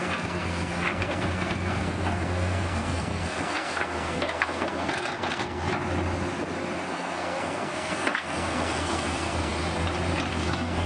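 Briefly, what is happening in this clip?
Komatsu PC210 hydraulic excavator's diesel engine running under digging load.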